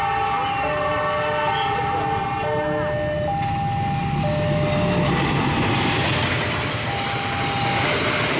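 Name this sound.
level crossing alarm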